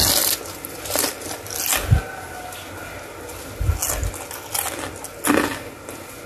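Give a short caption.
Crispy corn fritters (perkedel jagung) crunching.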